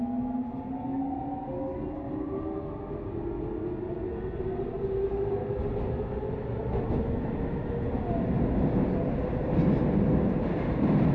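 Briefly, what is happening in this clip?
The GTO-thyristor VVVF traction inverter and motors of Tobu train 9152 whining as the train accelerates, heard from inside the passenger car.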